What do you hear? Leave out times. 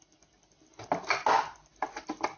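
Plastic keys of an M-Audio Axiom 49 MIDI keyboard clicking and clacking as they are pried off their mounts with a screwdriver and handled. The clacks come in irregular clusters with quiet gaps between.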